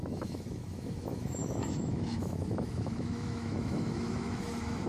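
Heavy diesel engines running: a Mercedes-Benz Actros dump truck manoeuvring close by, over the drone of CAT 345 excavators loading rock. A brief hiss of air, like an air brake, about one and a half seconds in.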